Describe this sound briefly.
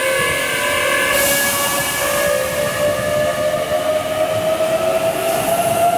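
Hankyu 8300-series electric train pulling away from the platform and accelerating. Its VVVF inverter and traction motors whine, rising in pitch in several successive sweeps, over the growing rumble of wheels on the rails.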